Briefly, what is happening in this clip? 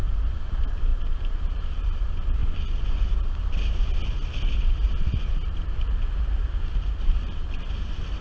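Wind noise on the microphone of a camera mounted outside on a moving car's bonnet, over a steady low rumble from the car on the road.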